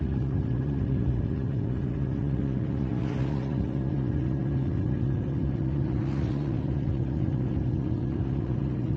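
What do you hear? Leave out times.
Peugeot XD3 four-cylinder diesel engine in a Peugeot 404 pickup running on the move, heard from inside the cab.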